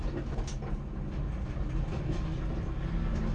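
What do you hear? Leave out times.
Steady low rumble with constant rattling and clicking from the stripped interior of a roll-caged race car moving slowly over rough ground.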